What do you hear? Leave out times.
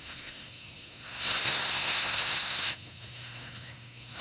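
Aerosol contact cleaner sprayed through an extension straw onto the contacts of a transceiver's antenna relay in three hissing bursts.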